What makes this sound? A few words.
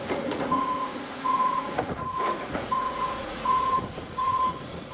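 reversing alarm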